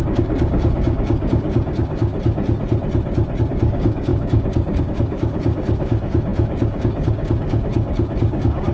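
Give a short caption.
A small wooden fishing boat's inboard engine running steadily at idle, with a fast, even thudding.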